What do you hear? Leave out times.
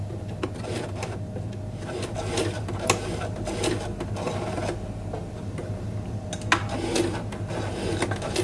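Electric sewing machine stitching slowly through hard felt: the motor hums steadily under a run of needle strokes, with a couple of sharper clicks late on.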